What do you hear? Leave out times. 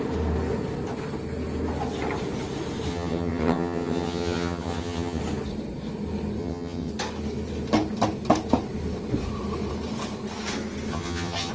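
Drum concrete mixer running with a steady mechanical drone.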